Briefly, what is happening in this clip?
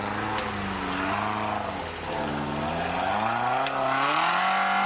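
Small off-road 4x4's engine revving hard under load while climbing, its pitch rising and falling repeatedly.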